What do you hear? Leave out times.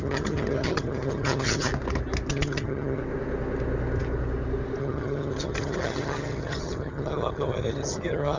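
A boat's engine runs steadily with a constant low hum. Scattered clicks and knocks of fishing tackle being handled sound over it.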